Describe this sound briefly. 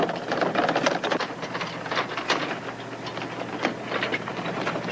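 Engine idling with a steady low hum, under irregular clattering and rustling of a heavy object being handled and covered with cloth.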